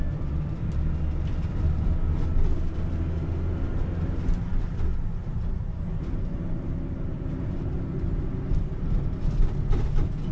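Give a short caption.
A taxi heard from inside its cabin while driving: steady engine and road rumble, with the engine note shifting up and down as the car's speed changes.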